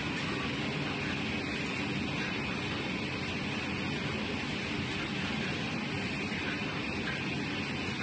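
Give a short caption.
Automatic steam-heated mawa (khoa) kettle running: the motorized scraper-stirrer turns through milk being boiled down, with a steady mechanical noise and a few sharp clicks.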